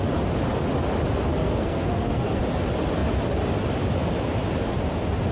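Ocean surf breaking and washing up a sandy beach, a steady roar of rushing water with no single wave standing out.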